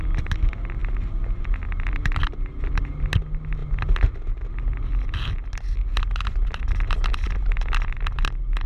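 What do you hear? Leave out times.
Car engine and road noise heard from inside the cabin while driving on a snow-covered road: a heavy low rumble whose engine note rises and falls, with many sharp clicks and knocks throughout.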